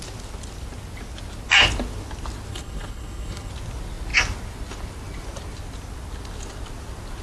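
Starlings and a wood pigeon pecking at seed on a wooden bird table: faint scattered ticks, broken by two short harsh sounds, a loud one just under two seconds in and a smaller one at about four and a half seconds.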